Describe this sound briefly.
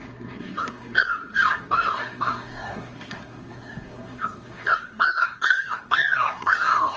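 Collie puppies whining and yipping.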